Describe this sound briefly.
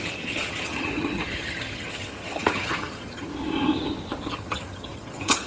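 A person chewing fried calamari, quietly.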